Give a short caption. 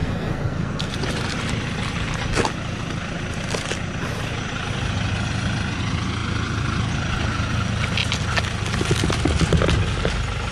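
Hoa Mai logging truck's diesel engine running steadily.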